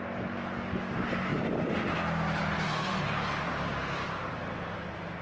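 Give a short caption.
Airbus A320 jet engines at taxi power as the airliner rolls past: a steady rush with a whine.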